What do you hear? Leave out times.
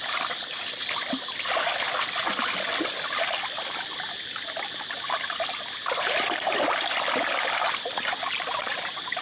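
Muddy water sloshing and splashing as bare hands dig and grope through the mud of a shallow pool.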